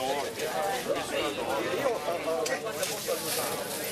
P.za mercato, Parabiago, Mercato del giovedì
Il mercato del giovedì mattina, luogo di ritrovo dei parabiaghesi. Il milanese si mescola agli altri dialetti e lingue straniere.
Parabiago Milan, Italy, 15 August 2006, ~11:00